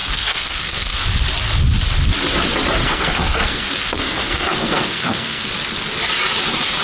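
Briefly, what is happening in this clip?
Fish pieces sizzling in hot oil on a large tawa.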